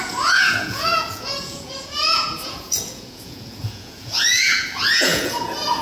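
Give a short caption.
A young child's high-pitched voice: several short squeals and calls.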